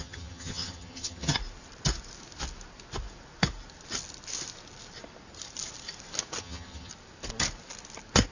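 Short-handled digging tool chopping down into forest soil: irregular dull strikes with soil crumbling and scraping between them. The loudest strikes come about three and eight seconds in.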